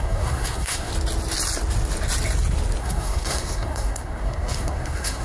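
Footsteps rustling and crunching through dry fallen leaves, with a few sharp crackles.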